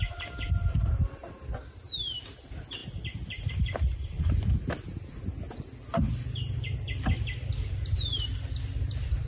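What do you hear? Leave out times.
Steady high insect drone, typical of cicadas or crickets.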